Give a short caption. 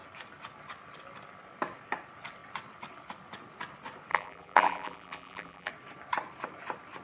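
Meat cleaver chopping garlic on a wooden cutting board: a run of irregular knocks of the blade on the board.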